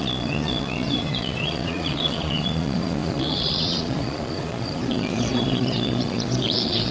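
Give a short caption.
Open-field ambience: birds singing and insects chirping.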